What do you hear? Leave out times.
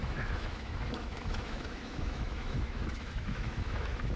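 Downhill mountain bike rolling fast over gravel and dirt: tyres crunching on loose stones and the bike rattling over the rough surface, with a constant low rumble of wind and ground noise.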